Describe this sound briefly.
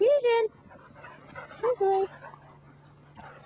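A Border Collie barking.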